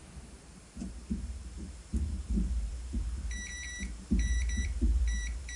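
Multimeter continuity beeper sounding in short broken beeps from a little past halfway, cutting in and out as the seatbelt-warning microswitch contacts touch only intermittently: a poor, likely dirty contact. Low thumps and rumble underneath.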